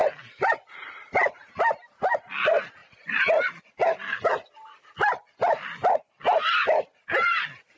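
Tibetan mastiff barking over and over in short, sharp barks, about two a second.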